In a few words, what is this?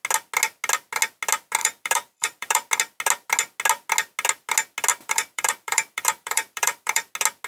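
clock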